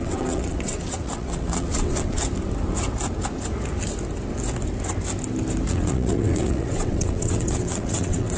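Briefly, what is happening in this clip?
A rabbit chewing shredded cabbage leaves.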